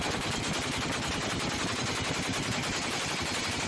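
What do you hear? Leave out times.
Door-mounted machine gun firing rapid, sustained automatic bursts from a helicopter. Under the shots runs a steady low hum from the helicopter.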